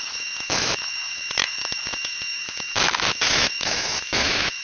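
Compressed air hissing from a hose-fed air tool in several short bursts, the longest near the end, over a steady faint hiss.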